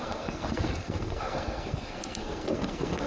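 Electric mountain bike rolling over a rooty, rocky dirt trail: a steady tyre rumble with irregular knocks and sharp clicks as the wheels hit roots and rocks and the bike rattles.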